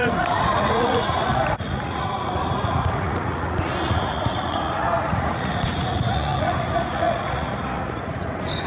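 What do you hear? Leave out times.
Din of a large hall during volleyball play: many voices and shouts from players and spectators, with repeated sharp smacks of volleyballs being hit and bouncing.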